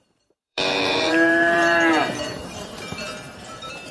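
A cow moos once, one long call beginning suddenly about a second in, holding a steady pitch and then falling away at its end.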